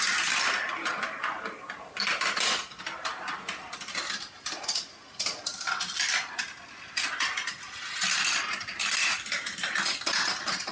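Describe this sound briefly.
GraviTrax marble run in action: steel balls rolling and rattling along plastic rails and tracks. They clack through switches, splitters and levers and drop onto pieces below, in repeated bursts of clatter with sharp clicks.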